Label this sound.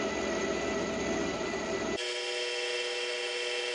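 milling machine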